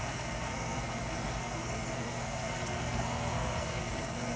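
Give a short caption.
KitchenAid stand mixer motor running steadily at low speed, driving a pasta roller attachment as a sheet of dough is fed through the rollers.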